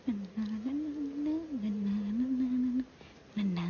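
A person humming a slow tune: long held notes that step up and down, with a short pause near the start and another about three seconds in.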